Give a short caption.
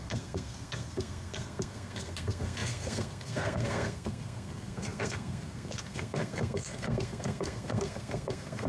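Scattered small mechanical clicks and clinks of hand work at a car's rear differential, as gear oil is pumped in through a transfer hose and the fill plug is handled.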